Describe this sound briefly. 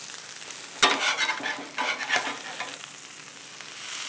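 Sauce-dipped corn tortilla tacos sizzling steadily on a hot Blackstone griddle.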